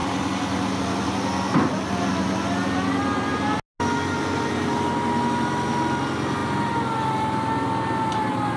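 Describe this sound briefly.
Truck-mounted mobile crane running under load, its engine note carrying a whine that rises and falls in pitch as the lift is worked.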